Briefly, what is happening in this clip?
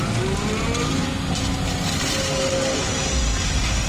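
Volvo EC220 excavator's diesel engine and hydraulics working under load, heard from inside the cab: a steady hum with a hydraulic whine that rises and falls as the boom and swing move.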